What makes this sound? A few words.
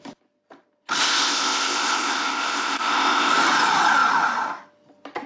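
food processor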